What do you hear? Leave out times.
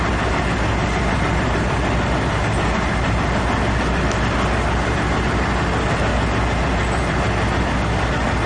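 Large mining dump truck's diesel engine running steadily, loud and unchanging.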